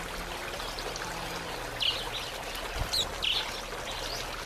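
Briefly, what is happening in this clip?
Male southern masked weavers chattering.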